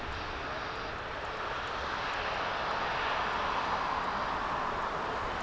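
Four Rolls-Royce Trent 900 turbofans of an Asiana Airlines Airbus A380 running at taxi power: a steady jet rush with a hiss on top.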